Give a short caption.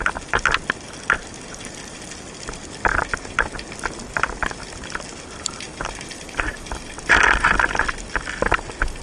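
Underwater sound during a spearfishing dive: a steady faint hiss.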